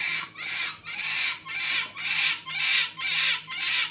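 A scrub brush scrubbed back and forth by a capuchin monkey: an even rhythm of scratchy bristle strokes, about two a second.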